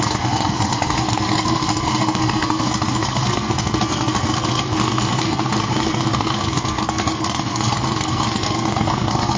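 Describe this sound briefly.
Twin-turbo Buick Grand National engine idling steadily.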